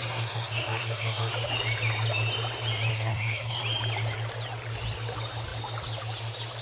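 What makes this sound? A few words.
stream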